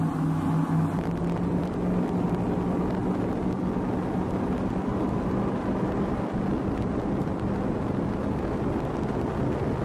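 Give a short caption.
A vehicle's engine running steadily, with wind on the microphone.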